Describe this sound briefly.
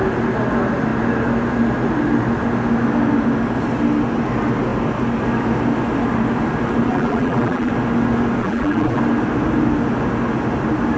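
Steady drone of railway train equipment with a constant low hum, unchanging throughout.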